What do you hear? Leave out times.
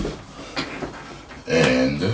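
Action figure packaging being handled: rustling and a few sharp clicks of cardboard and plastic.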